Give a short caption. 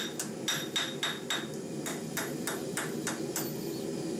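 Hand hammer striking red-hot 1084 carbon steel on an anvil.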